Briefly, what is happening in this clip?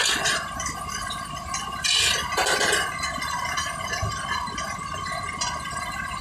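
Construction machinery running with a steady whine.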